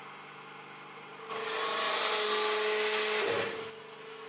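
Hydraulic forging press running with a steady hum. About one and a half seconds in, it grows loud for about two seconds, with a whine in it, as the ram squeezes a red-hot 52100 steel bearing ball flat. It then drops back to the steady hum.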